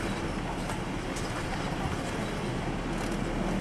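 Steady engine and road noise inside a Nissan Diesel Space Runner RA city bus (ADG-RA273MAN) as it drives along.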